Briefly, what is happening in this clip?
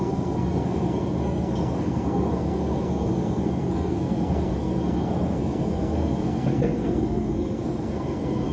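Steady running noise of an elevated metro train heard from inside the moving carriage: a continuous rumble of wheels on the rails.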